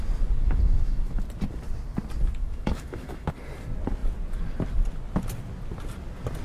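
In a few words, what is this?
footsteps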